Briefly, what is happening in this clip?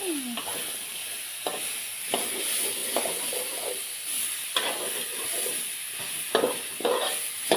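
Metal spatula scraping and clanking against a steel wok, stroke after stroke, as snow peas and minced pork are stir-fried over a steady sizzle.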